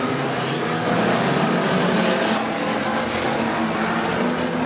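Several banger racing cars' engines running and revving together, the engine notes rising and falling as the cars race past, loudest about two seconds in.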